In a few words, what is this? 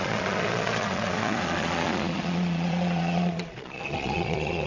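car engine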